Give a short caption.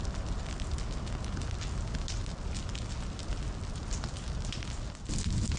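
A low prescribed ground fire burning through pine straw and litter, crackling with many scattered sharp pops over a steady low rumble.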